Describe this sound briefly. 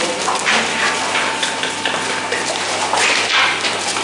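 Bear cubs scampering about on a tiled floor, their claws clicking and scuffling on the tiles in scattered bursts.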